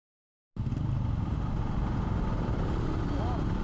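Dead silence, then after about three-quarters of a second a sudden cut in to the steady low running of a 2020 Yamaha NMAX scooter's single-cylinder engine, fitted with a Speedtuner CVT set, in street traffic.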